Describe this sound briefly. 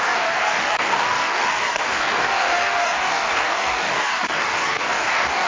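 Large crowd applauding and cheering steadily, with a few voices held at a higher pitch above the clapping.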